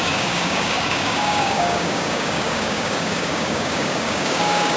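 Mountain stream rushing and cascading over granite rocks in small waterfalls, a steady, loud white-water noise.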